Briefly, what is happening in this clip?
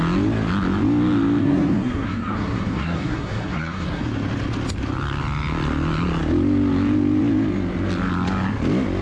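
Motocross dirt bike engine revving hard and easing off over and over as the bike is ridden around the track, its pitch climbing and dropping with each throttle change.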